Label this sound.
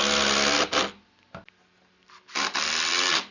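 cordless drill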